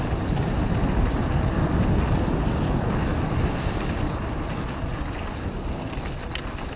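Wind buffeting the microphone of a camera on a moving mountain bike, over the low rumble of tyres rolling on a dirt trail. It eases a little in the second half, and a couple of light clicks come near the end.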